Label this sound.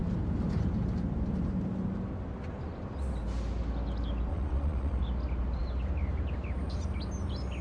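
truck engine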